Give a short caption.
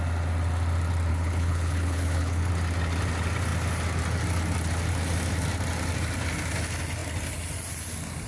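Fendt tractor's diesel engine running steadily as it pulls a Krone Comprima round baler-wrapper, with a deep, even hum.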